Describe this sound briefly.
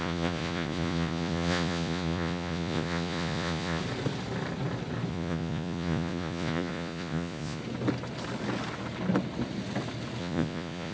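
Heavy hurricane rain falling steadily on and around a car.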